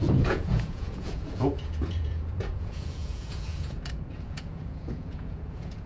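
Blue paint being splattered onto a vehicle chassis: short hissing and rubbing sounds with scattered light spattering ticks. A louder short burst comes just after the start and a smaller one later.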